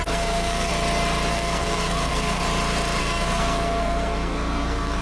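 Small gasoline engine of an Eastonmade Ultra log splitter running steadily.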